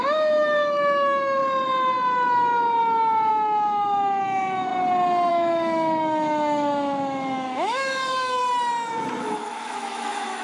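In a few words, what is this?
fire siren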